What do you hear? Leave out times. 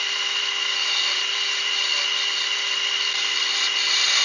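Wood lathe running with a steady motor whine while a hand-held turning tool cuts into the spinning wooden spindle, making scratchy, uneven cutting noise that comes and goes with each pass.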